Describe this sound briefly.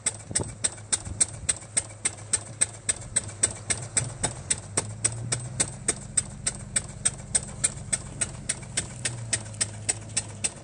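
Arrow C-96 single-cylinder gas engine running steadily, driving a National 160 oil-well pumping unit: a quick, even beat of firing knocks over a low hum.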